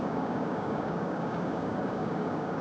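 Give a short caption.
Steady road noise heard from inside a moving car.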